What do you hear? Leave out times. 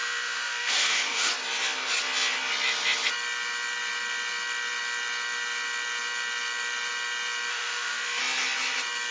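Pedestal buffing machine running, its large spinning buff wheel rubbing against the finish of a guitar body in repeated passes.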